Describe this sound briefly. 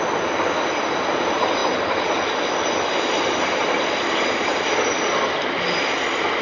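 Steady rushing outdoor background noise with no break, with faint high steady tones above it.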